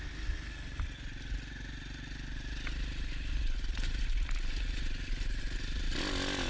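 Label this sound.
dirt bike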